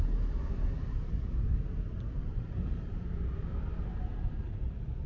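Outdoor street ambience with a steady low rumble.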